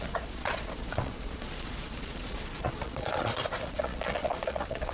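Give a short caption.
Irregular small plastic clicks and taps as a precision Torx screwdriver drives screws into the plastic underside of a controller case and fingers handle the case.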